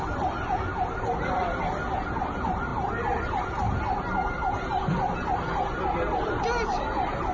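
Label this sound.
siren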